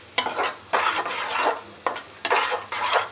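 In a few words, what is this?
spatula scraping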